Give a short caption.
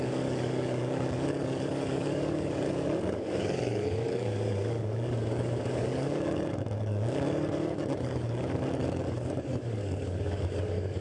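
Demolition derby car's engine, with open exhaust stacks straight up through the hood, revving up and down repeatedly.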